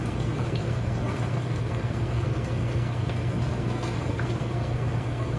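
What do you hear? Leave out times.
Chicken pieces simmering in sauce in a large aluminium pot: a steady bubbling hiss with faint scattered crackles, over a steady low hum.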